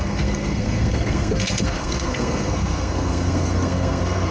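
Jeep engine running low and steady as it crawls in four-wheel drive over a rough mountain track, with a few sharp clicks about one and a half seconds in.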